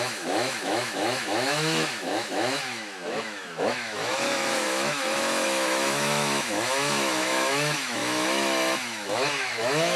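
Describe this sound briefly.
Gas chainsaw carving wood, its engine revving up and down again and again as it cuts.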